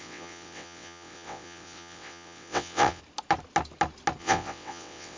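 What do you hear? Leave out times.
A young raccoon dabbling its paws in a plastic bowl of water, with small splashes and drips.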